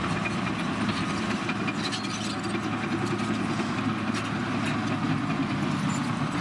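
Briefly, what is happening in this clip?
Caterpillar D5G LGP bulldozer's diesel engine running steadily at a constant pitch under load as it pushes dirt.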